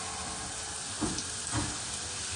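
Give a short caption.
Chopped shallots sizzling quietly in oil in a non-stick frying pan, with a few brief knocks of handling.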